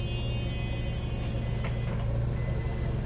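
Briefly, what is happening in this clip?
Diesel engine of a JCB 3DX backhoe loader running steadily as it digs.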